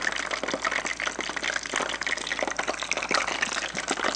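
Hot oil sizzling in a small tabletop deep fryer with pieces of fugu (pufferfish) karaage frying in it: a steady, dense crackle of fine pops.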